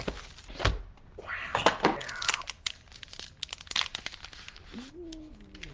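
Thin plastic packaging and a clear protective film crinkling and tearing as a new phone is unboxed and unwrapped, with a knock about half a second in. Near the end a brief wordless voice sound.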